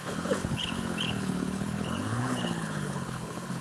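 A motor vehicle's engine running close by, its pitch rising and then falling about halfway through as it revs or passes. Short repeated bird chirps sound above it.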